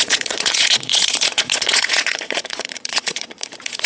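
Foil wrapper of a Pokémon Base Set booster pack crinkling as hands work it open, a dense crackle that thins out toward the end.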